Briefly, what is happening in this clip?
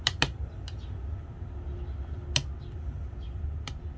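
Scattered light clicks and taps of a plastic cutter being handled and set in place on rolled-out clay.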